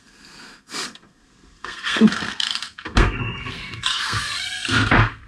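A minibar fridge being shut, with a few thuds and knocks. The loudest comes about two and a half seconds in and is followed by a short glassy ring as the bottles in the door clink.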